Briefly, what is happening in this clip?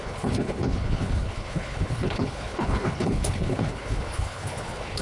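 Knocks and scrapes of a socket ratchet and hands working inside a car's sheet-metal door cavity.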